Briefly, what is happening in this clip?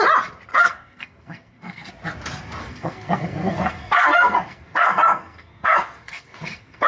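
A small dog barking in quick, high-pitched yaps, about a dozen barks in two bouts with a short pause between them.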